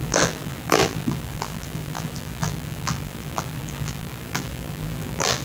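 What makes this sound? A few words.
hand tap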